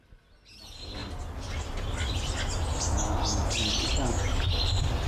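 Wild birds chirping and calling, fading in about half a second in, over a low steady rumble.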